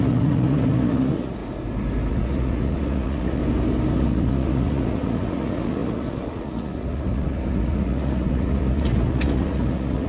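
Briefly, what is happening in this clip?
Truck engine running as the truck drives slowly along a road, a steady low rumble that swells and eases with the throttle.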